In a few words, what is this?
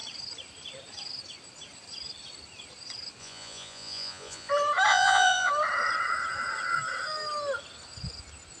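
rooster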